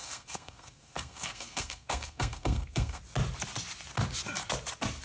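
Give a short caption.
Open hand slapping down interlocking EVA foam floor mats, seating the pieces.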